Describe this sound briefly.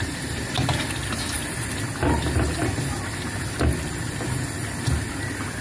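Pre-cooked chicken pieces deep-frying in hot oil in a wok, a steady sizzle, fried until dry. Occasional sharp clicks and knocks come through as a slotted spatula turns the pieces in the pan.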